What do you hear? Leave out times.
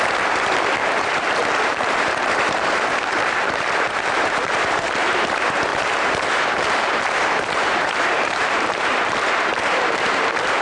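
Sustained applause from a large congregation inside a church.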